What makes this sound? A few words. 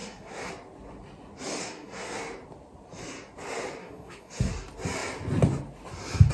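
breathing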